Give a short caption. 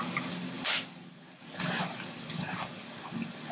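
Food sizzling faintly on a hot griddle pan, a steady low hiss, with scattered sharp clicks and smacks from chopsticks and eating.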